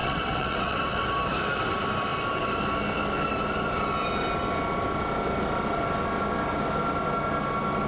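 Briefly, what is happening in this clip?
Sotetsu 12000-series electric train pulling into an underground station and slowing to a stop, running noise under several steady high-pitched whining tones.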